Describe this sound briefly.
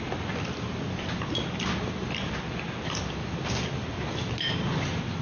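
Sharp clicks and cracks as a small crab's shell is broken apart by hand.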